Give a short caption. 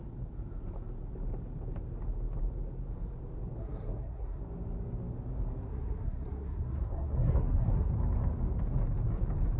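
Inside the cabin of a 1999 VW Golf Mk4 1.9 TDI crawling over a rough, muddy snow track: the four-cylinder turbodiesel running with a steady low rumble from tyres and body.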